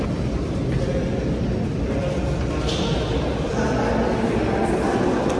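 Ambience of a large gallery hall: a low steady rumble with faint, indistinct voices in the background.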